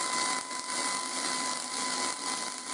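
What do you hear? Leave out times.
MIG welding arc on aluminum in spray transfer mode from a YesWelder MIG250 Pro set at 22.8 volts with .045 wire: a steady high-pitched hiss carrying a whining tone, not the crackle of short-circuit MIG. The arc strikes a moment in and burns steadily.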